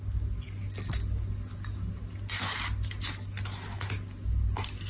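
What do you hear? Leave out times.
Metal ballpoint pens clicking and tapping as they are handled and laid down on a table: a scattered handful of light, sharp clicks.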